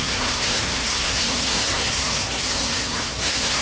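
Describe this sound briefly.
Rustling and scraping as material is handled and rubbed on a wooden floor, uneven and continuous.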